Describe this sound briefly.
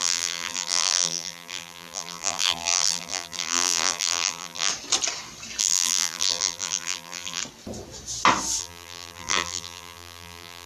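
A spoon scraping and clinking in a ceramic bowl as food is scooped: a long run of short scrapes and taps.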